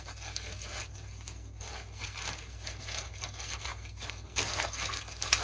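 Thin grey plastic postal mailer bags being cut open with scissors and handled: faint, irregular crinkling and rasping of the plastic, a little louder near the end.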